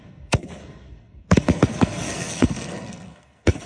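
Aerial fireworks launching and bursting: a string of sharp bangs, one about half a second in, a rapid cluster of several over a crackling hiss around the middle, and a last loud bang near the end.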